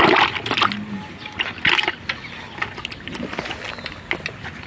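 Live fish flapping in a plastic bucket: a burst of splashing and thrashing at the start, then scattered slaps and taps, with one sharper slap about two seconds in.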